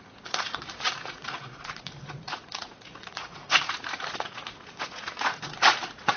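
Foil trading-card pack wrapper crinkling and rustling as it is worked and torn open by hand, with a few sharper crackles toward the end.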